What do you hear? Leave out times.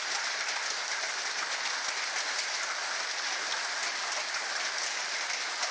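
Heavy storm rain drumming steadily on a car's roof and windscreen, heard from inside the car, with many sharp individual hits.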